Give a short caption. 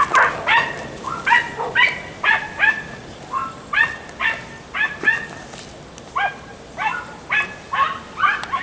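Several Andalusian podencos giving tongue in rapid, high-pitched yelping barks as they follow a rabbit's scent through thick cover.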